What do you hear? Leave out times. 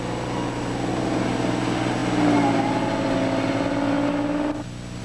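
Motor grader's diesel engine running under load while grading.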